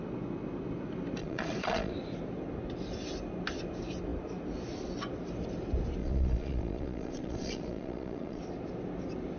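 Handling noise: soft rubbing over a steady low hum, with one sharp click about one and a half seconds in, a few fainter clicks after it, and a brief low rumble about five and a half seconds in.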